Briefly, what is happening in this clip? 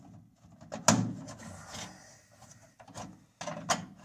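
Plastic door trim ring of a Maytag microwave being pried off by hand: a series of irregular clicks and knocks as the snap-in clips work loose.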